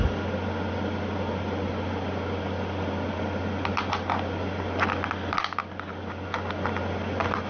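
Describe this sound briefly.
Small clay chunks and opal chips clicking against each other and a plastic gold pan as a hand sorts through them, in scattered clusters of light clicks over a steady low hum.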